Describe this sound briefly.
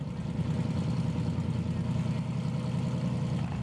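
Straight-piped Lamborghini Murcielago LP640's 6.5-litre V12 idling through its open exhaust, with a steady, rhythmic burble.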